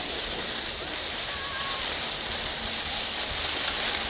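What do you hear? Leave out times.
Steady hiss of skis sliding over packed snow, mixed with wind rushing past the camera's microphone while skiing downhill. Faint voices sound in the background.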